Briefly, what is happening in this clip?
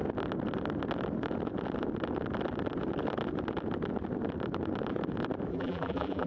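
Steady wind rush buffeting the microphone of a camera on a road bicycle riding at nearly 40 km/h, mixed with the hiss of its tyres on a wet road surface.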